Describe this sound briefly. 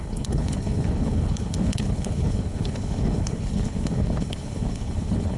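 A fire crackling.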